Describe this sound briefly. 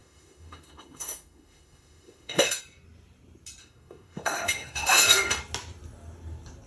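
Clinks and scrapes of a plate and a fork as cooked noodles are tipped out and served onto the plate, a few louder knocks early.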